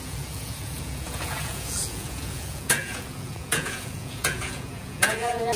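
Chicken frying and sizzling in its masala in a large steel biryani pot while a long-handled steel ladle stirs it. In the second half the ladle clanks sharply against the pot's side four times, with a short metallic ring after the last clank.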